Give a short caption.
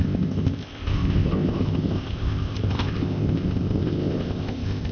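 Wind buffeting a GoPro 8's microphone over the rumble and rattle of a Yeti SB5 full-suspension mountain bike rolling fast down a dirt trail.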